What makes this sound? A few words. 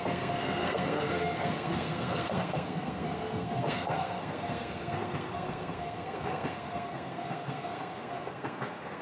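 railway crossing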